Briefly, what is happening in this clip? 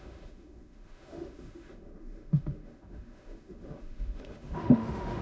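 Clothes on hangers being pushed along a closet rod: rustling, with a few knocks of the hangers.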